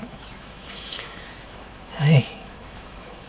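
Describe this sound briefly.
A steady high-pitched whine runs throughout.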